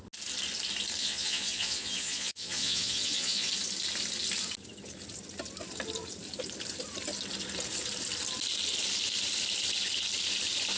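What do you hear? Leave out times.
Hilsa fish steaks frying in hot oil in a pan.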